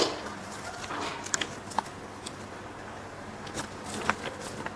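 Loose sheets of paper being handled and turned: a rustle right at the start, then a few faint crinkles and taps.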